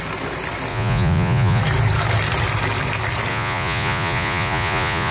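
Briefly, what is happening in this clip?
Whole scad (ikan selayang) frying in a pan of hot oil.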